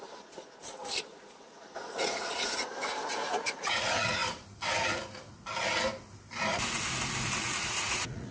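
Water poured from a cup onto sugar in a nonstick pan at first, then a wire whisk stirring the sugar and water for syrup: rough scraping strokes with short pauses, then a couple of seconds of continuous whisking before it eases off.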